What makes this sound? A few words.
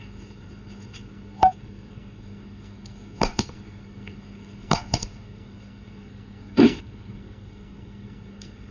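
tissue paper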